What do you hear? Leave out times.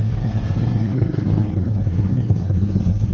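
Motorbike engine running steadily at low speed from the rider's own bike, in slow, congested street traffic.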